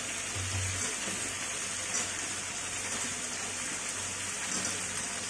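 Chicken pieces frying in hot oil in a wok, a steady sizzle as they turn golden brown, with a few short sharp clicks about one, two and nearly five seconds in.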